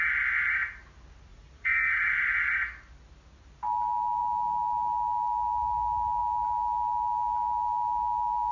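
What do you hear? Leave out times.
Emergency Alert System header played through a TV speaker.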